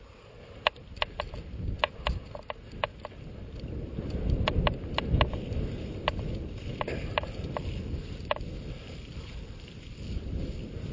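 Mountain bike rolling over a bumpy grassy trail: a low rumble of tyres on grass and dirt, with sharp, irregular clicks and rattles from the bike over the bumps.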